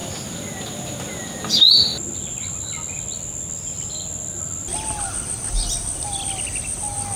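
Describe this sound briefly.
Countryside ambience: insects make a steady high-pitched drone while birds call.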